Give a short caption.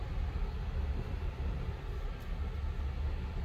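Vehicle noise.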